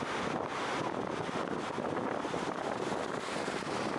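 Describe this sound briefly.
Surf breaking and washing in at the water's edge.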